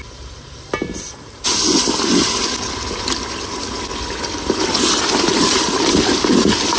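Boiled mutton sizzling in hot fried onion-tomato masala in an aluminium cooking pot. The loud, steady hiss starts suddenly about a second in and goes on while a wooden spoon stirs the meat.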